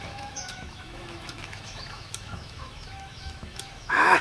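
A wooden pestle knocks a few times in a wooden mortar, with small birds chirping in the background. About four seconds in, a man gives one short, loud shout.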